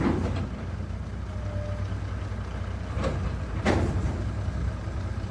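Heavy diesel engine idling, a steady low rumble, with two short sharp noises about three and four seconds in.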